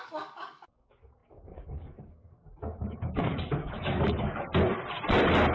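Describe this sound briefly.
Loud banging and clattering as a flat-screen TV topples off its low stand and crashes onto a tiled floor, picked up by a security camera's microphone.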